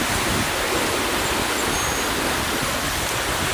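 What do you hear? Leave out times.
Ocean surf breaking and washing over rock ledges, a steady rushing hiss.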